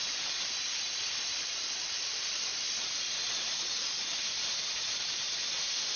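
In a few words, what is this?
hair dryer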